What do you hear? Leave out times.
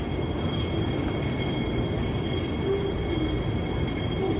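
Underground metro station platform behind screen doors.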